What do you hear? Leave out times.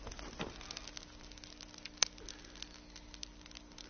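A smouldering heap of dry weeds and grass burning.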